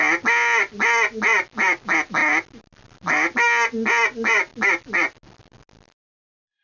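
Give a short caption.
A duck quacking in two quick runs of about eight quacks each. After a short pause, a kestrel gives high, rapid calls in two long bouts.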